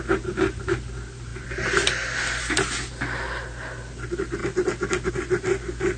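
Coloured pencil scratching faintly on sketchbook paper in quick back-and-forth strokes as an area of a drawing is coloured in.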